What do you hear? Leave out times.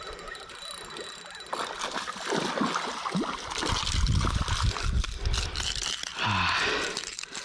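A hooked arowana splashing and thrashing in the shallows as it is dragged onto a sandy bank, with handling noise.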